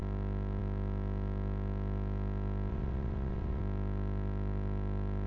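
Steady low hum with a faint hiss, unchanging throughout: the recording's background noise.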